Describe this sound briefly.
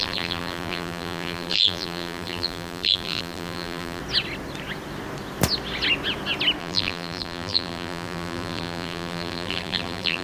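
Small birds chirping: a run of short rising chirps.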